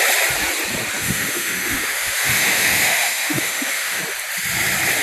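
Small lake waves lapping and splashing on a sand beach, the wash swelling and fading twice.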